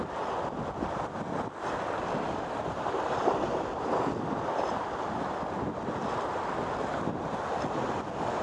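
Sea waves washing and breaking against shore rocks, with wind buffeting the microphone: a steady rushing wash.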